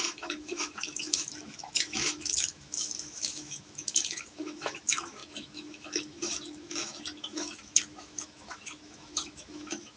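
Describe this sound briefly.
Close-miked ASMR eating sounds of rice with dal and tandoori chicken eaten by hand: wet chewing and mouth clicks, with fingers squishing through the rice and dal on the plate. Sharp wet clicks come irregularly throughout over a faint steady hum.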